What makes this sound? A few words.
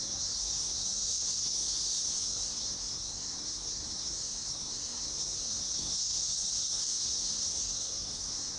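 cicada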